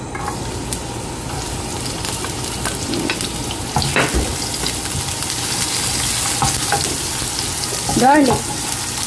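Chopped garlic sizzling in hot oil in a nonstick frying pan, the sizzle setting in about half a second in as the garlic is tipped in. A wooden spatula stirs it, with a few taps against the pan.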